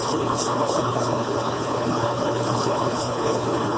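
Straight razor scraping across lathered stubble on the neck in a series of short touch-up strokes, with a pause in the middle. A steady background hum runs underneath.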